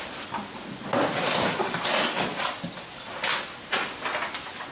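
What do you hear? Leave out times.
Cardboard box and packing material being handled and rustled as the box is unpacked.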